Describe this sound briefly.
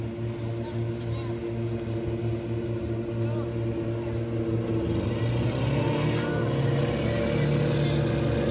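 Water-jet boat's engine running steadily at speed.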